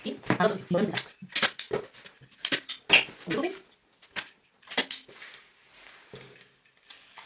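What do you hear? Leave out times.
An automatic upholstery staple gun driving staples through fabric into a chair seat board: a run of sharp clicks and snaps.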